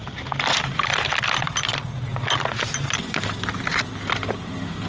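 Plastic pouch rustling and loose metal tools clinking as a scooter's under-seat tool kit, a tubular spark-plug socket and its steel bar, is pulled out and unwrapped. The clicks come in quick, irregular clusters.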